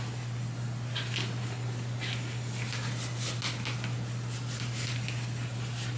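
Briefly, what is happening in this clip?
Hands handling and pulling the gathered microfiber fabric of a hair towel along its elastic casing: soft rustling with scattered small clicks.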